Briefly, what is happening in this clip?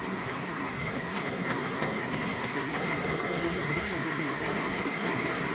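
Engine-driven winch running steadily as it hoists a metal bucket loaded with a large stone up a deep well shaft on a steel cable.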